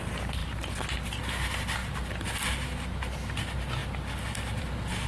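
Puppy gnawing on a wooden stick: scattered small clicks and cracks, with one sharper click near the end.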